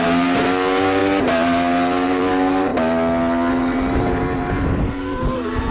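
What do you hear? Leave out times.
Racing motorcycle launching hard from a standstill.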